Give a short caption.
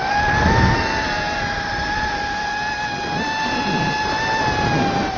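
Mini quadcopter's motors and propellers whining steadily, heard from its onboard camera, the pitch wavering slightly as the throttle changes. A few brief low rumbles come and go.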